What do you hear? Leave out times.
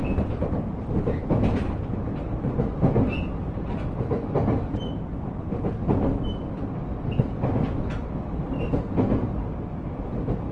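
Running sound inside a JR East E127-0 series motor car (KuMoHa E127-4) at speed, heard near the floor: a steady rolling rumble with the wheels clattering over rail joints.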